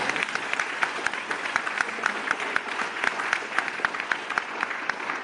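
Audience applauding: a dense, even patter of many hand claps that starts suddenly.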